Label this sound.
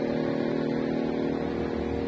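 air rifle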